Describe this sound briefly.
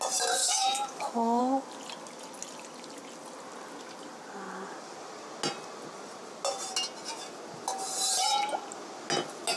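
A ceramic mug scraping and clinking against a stainless steel bowl as water is scooped out and poured over the chicken and vegetables in a pot.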